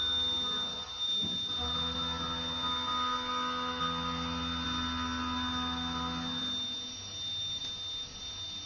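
Steady electric machine hum from a CNC machining centre, with a constant high whine over it. A deeper hum comes in about one and a half seconds in and stops about six and a half seconds in.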